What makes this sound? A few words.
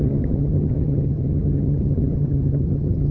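wind noise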